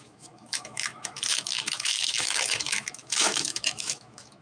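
Plastic wrapper of a Donruss football card pack being torn open and crinkled by hand, in crackly bursts, loudest in the middle and again about three and a half seconds in.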